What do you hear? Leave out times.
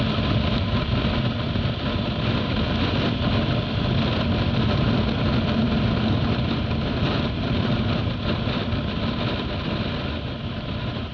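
Motorcycle on the move.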